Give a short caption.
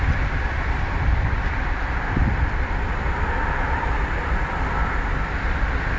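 Steady cabin noise of a 2020 Ford Escape idling in Park: a continuous low rumble with an even hiss above it.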